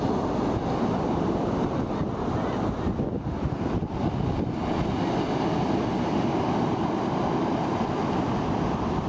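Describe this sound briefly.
Sea waves breaking and washing up the shore in a continuous loud rush, with wind on the microphone.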